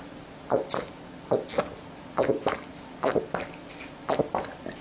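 A person drinking water in a quick series of gulps and swallows, roughly two a second and often in pairs.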